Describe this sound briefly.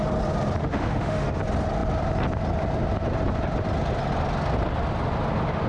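Onboard sound of a go-kart engine running on track.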